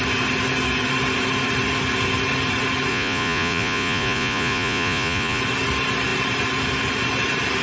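Countertop blender running steadily at speed, its motor giving a constant hum as it blends a smoothie of frozen banana and mango, spinach and milk.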